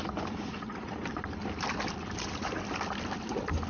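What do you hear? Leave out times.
Small boat's outboard motor idling with a steady hum, water sloshing and splashing against the hull, and scattered clicks and knocks from handling rods and gear aboard.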